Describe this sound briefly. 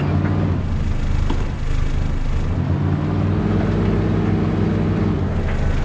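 RC scale crawler trucks climbing over sandy rocks, heard as a steady, engine-like low drone that shifts pitch in steps.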